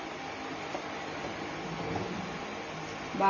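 Batter being stirred by hand in a ceramic bowl, with a few faint knocks of the utensil against the bowl, over a steady room hum. A woman starts speaking near the end.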